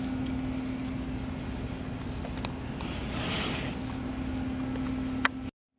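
Steady room noise with a constant low hum, such as from a fan or air conditioning, and a few light clicks of plates and toothpick skewers being handled. The sound cuts out abruptly near the end, then fades back in.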